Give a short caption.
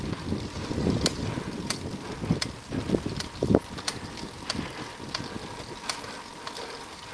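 Sound of riding a road bicycle as picked up by a camera on the bike: a steady rush of road and wind noise, sharp irregular ticks and rattles from the bike and mount, and several louder low rushes.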